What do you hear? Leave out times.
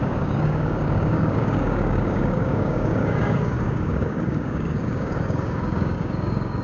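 KTM RC motorcycle's single-cylinder engine running at low speed in slow street traffic, a steady low rumble heard from the rider's seat.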